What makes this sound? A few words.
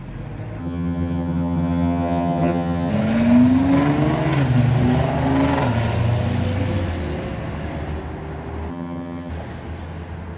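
sports car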